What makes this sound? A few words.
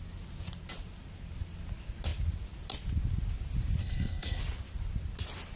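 insect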